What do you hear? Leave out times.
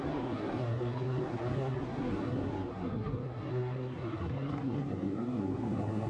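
AgustaWestland AW139 twin-turbine helicopter running at full rotor speed as it lifts off and climbs away, a steady loud turbine-and-rotor sound with humming tones that shift slightly in pitch.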